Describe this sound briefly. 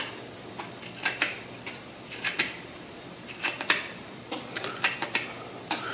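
Fixed-blade Tina grafting knife slicing the angled whip cut through a small fig scion: faint, irregular short clicks and scrapes of the blade paring the wood.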